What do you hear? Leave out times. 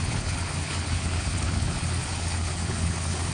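Farm tractor's diesel engine running steadily with a low hum.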